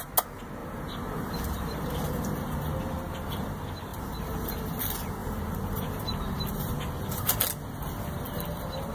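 Steady outdoor background noise with a few sharp clicks: two under half a second in and two more near the end.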